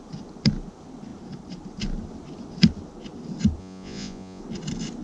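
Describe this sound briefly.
Knife whittling a yellow cedar wedge for the axe handle: irregular sharp clicks and scraping cuts.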